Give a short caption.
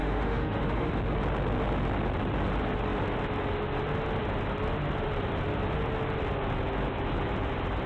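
Syma X8C quadcopter's upgraded X8HC motors and propellers running in flight, heard as a loud, steady hiss-laden drone.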